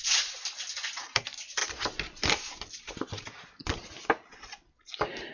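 Scissors snipping through folded paper to cut off a corner: a run of short, crisp snips, several of them about half a second apart, with paper rustling as the sheet is handled.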